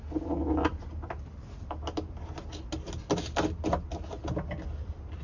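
Irregular light knocks and clicks of wooden bed-kit boxes being handled and joined, with hand-turned plastic knob screws being fitted.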